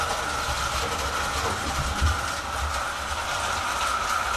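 Vintage Marx electric toy train running around its metal track: a steady motor whine over a low rumble of the wheels on the rails.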